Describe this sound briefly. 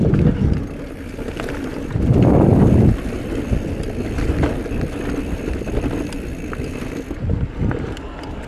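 A Giant Trance E+ Pro 2 electric mountain bike being ridden over a dirt singletrack: tyres rolling and bumping over the ground, with scattered clicks and rattles from the bike.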